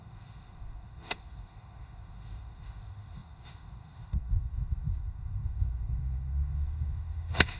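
Ping Eye2 six iron striking a golf ball on a full swing: one sharp crack near the end, with a fainter click about a second in. A low rumble of wind on the microphone builds from about halfway.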